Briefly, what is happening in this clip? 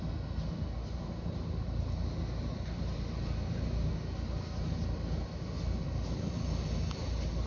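Freight train of loaded flatcars rolling steadily past, a continuous rumble of wheels on rail.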